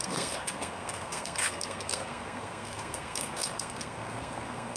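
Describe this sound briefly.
Steel tire chain links clinking and rattling as they are worked tight around a snowblower tire: irregular sharp metallic clicks and jingles.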